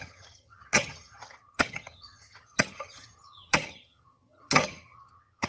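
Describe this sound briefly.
Pickaxe striking into soil, breaking up ground by hand for planting.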